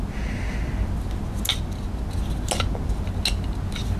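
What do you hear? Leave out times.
A white plastic laptop power adapter handled in the hands.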